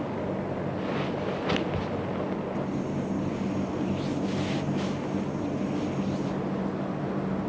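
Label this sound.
ambient noise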